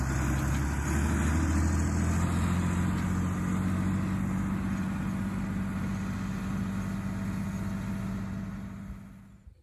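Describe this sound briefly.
Farm tractor pulling a boom sprayer, its engine running steadily as it crosses the field.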